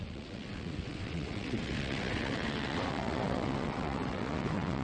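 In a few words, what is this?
wind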